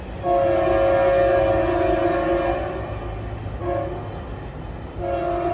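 Diesel locomotive's multi-chime air horn sounding the grade-crossing signal: a long blast, a short blast, then a long blast starting near the end, completing the long-long-short-long pattern.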